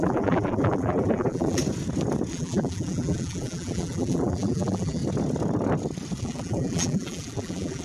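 Wind buffeting the microphone of a camera carried on a moving bicycle: a loud, uneven low rush that eases a little after about six seconds.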